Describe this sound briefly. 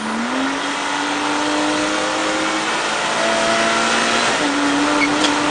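Porsche Cayman race car's flat-six engine heard from inside the cockpit, accelerating hard out of a corner with its pitch rising and stepping between gears, over loud wind and road noise.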